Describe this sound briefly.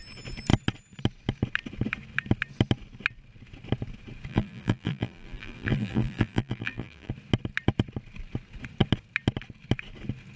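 Mountain bike ridden fast over a rough dirt trail: a dense, irregular clatter of knocks and rattles over a steady low tyre rumble.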